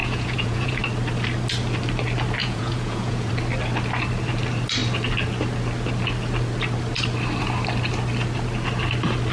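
A person chewing king crab meat with sauce: soft mouth sounds with a few sharp clicks, over a steady low hum.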